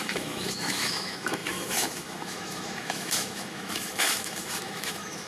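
Scattered crackles and rustles of dry fallen leaves as a young macaque walks over the leaf litter, a few sharp ones standing out, over a faint steady hum.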